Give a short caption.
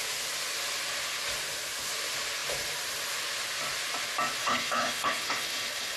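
Food sizzling steadily in hot oil in a frying pan. Single taps early on.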